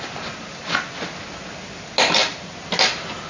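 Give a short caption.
Irregular light knocks and clicks of watercolour materials being handled on a tabletop: a paint box, brushes and a paper tissue shifted and picked up.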